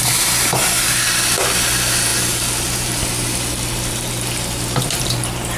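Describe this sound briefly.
Marinated chicken and its soy-vinegar marinade sizzling in a hot wok, the sizzle slowly dying down. About five sharp clinks of a metal spoon against the container and wok are heard over it.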